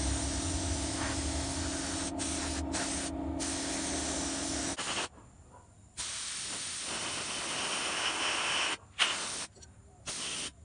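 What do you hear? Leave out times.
Compressed-air sandblasting gun hissing in long steady bursts on a rusty cast-iron hydraulic jack body, cutting out and restarting a dozen or so times.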